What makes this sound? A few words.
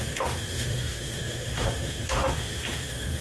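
simmering sauce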